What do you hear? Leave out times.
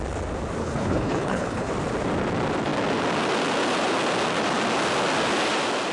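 Loud rushing airflow at the open door of a jump plane in flight, buffeting the microphone.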